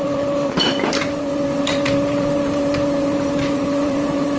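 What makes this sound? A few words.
lathe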